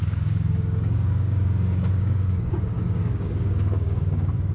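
Engine of a green off-road vehicle running steadily at low speed, a pulsing low rumble, as it goes down a rough trail.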